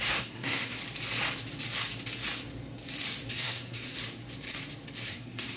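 Tint brush stroking bleach lightener onto a section of hair laid over aluminium foil: soft, irregular scratchy brush strokes, about one to two a second, as the lightener is feathered on thinly near the root.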